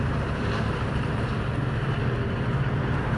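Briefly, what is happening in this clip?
Engine of a large diesel vehicle running steadily, with a deep hum that swells slightly now and then.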